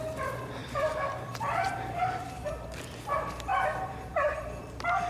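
Beagles baying on a rabbit's trail: short, high-pitched bays about two a second, with more than one hound's voice overlapping at times.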